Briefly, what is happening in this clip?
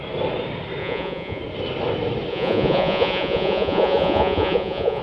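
Loud, steady jet noise heard inside a fighter's cockpit in flight.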